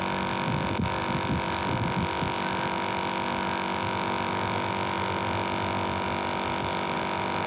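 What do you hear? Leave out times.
A steady hum made of several fixed tones.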